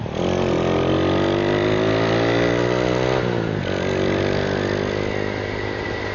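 Honda Astrea Grand's single-cylinder four-stroke engine accelerating through a freshly gutted and rebuilt Honda Supra FI muffler with a dense-bass core. The revs climb, drop sharply at a gear change just after the start and again near three and a half seconds in, then run steadier. The owner says the new exhaust's sound has not yet settled in.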